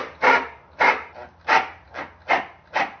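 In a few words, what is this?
dog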